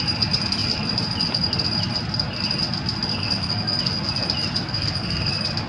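Insects trilling in one steady high note, with short falling chirps repeating about twice a second.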